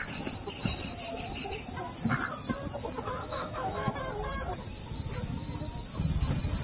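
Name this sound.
insects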